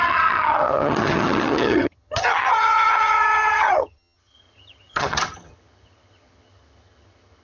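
A person screaming in two long outbursts, the second cut off abruptly about four seconds in. A short sharp knock follows about a second later, then near silence.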